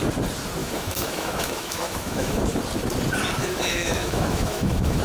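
Wind buffeting the microphone, an uneven low rumble that swells and eases, with a man's voice speaking in places.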